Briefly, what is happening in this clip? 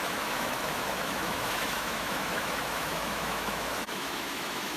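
Stream water rushing over rocks, a steady rushing noise that steps up and down in level a few times.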